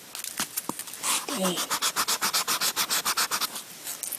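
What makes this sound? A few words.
paper rubbing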